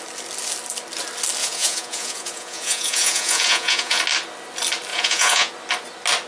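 Small metal screws clinking and rattling as they are handled and set down on the workbench: a run of light clicks, with a few sharper single clicks near the end.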